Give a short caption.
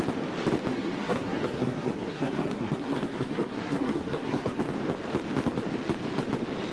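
Fireworks crackling densely: a continuous stream of sharp pops and crackles.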